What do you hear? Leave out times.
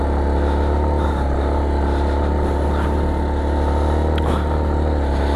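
Adventure motorcycle engine running under way at fairly steady revs, with a heavy low rumble underneath.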